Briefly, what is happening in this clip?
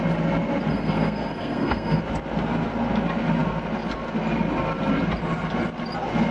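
Doosan DX55 excavator's diesel engine running under load with its hydraulics working, a steady pulsing hum.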